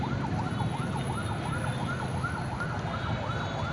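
Police car siren on a yelp setting, sweeping quickly up and down about two to three times a second, over the low rumble of slow-moving cars.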